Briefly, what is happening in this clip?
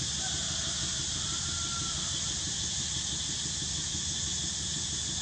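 Steady high-pitched insect drone, typical of a cicada chorus, holding even throughout.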